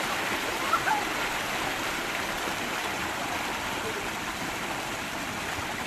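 Steady rush of water gushing from a tube-well outlet pipe into a concrete tank, with a brief sharp sound about half a second in.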